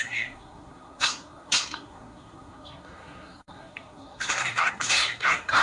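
Pet budgerigar chattering in its small, raspy voice: a few short bursts in the first two seconds, then a quick, almost unbroken run of them in the second half.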